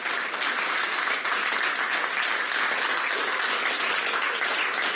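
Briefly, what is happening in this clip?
Audience applauding.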